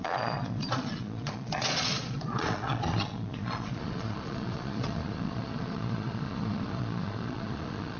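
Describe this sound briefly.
Small metal tools and wire clinking and tapping.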